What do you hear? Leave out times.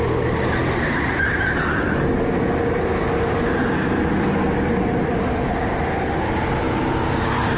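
Go-kart engine running hard at racing speed, a continuous drone with short bursts of tyre squeal here and there through corners.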